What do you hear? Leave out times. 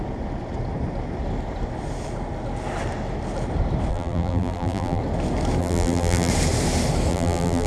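Bizon Z040 combine harvester's diesel engine and threshing machinery running steadily, heard close by, with wind buffeting the microphone.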